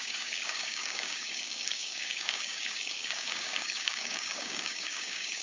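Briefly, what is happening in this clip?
Food sizzling on a barbecue.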